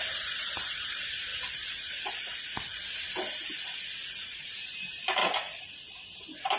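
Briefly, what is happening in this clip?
Steady hiss of compressed air at a pneumatic tyre-changing machine while an off-road tyre is fitted to its rim.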